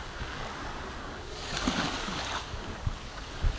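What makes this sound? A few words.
outdoor ambience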